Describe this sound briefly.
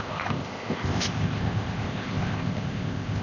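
Riding a bicycle along a path beside a road: a rushing noise of wind and traffic, with cars passing and sharp knocks and clicks from the ride.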